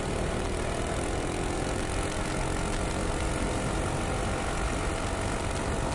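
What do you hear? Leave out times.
Ghost 212 single-cylinder engine on a minibike running hard under full throttle.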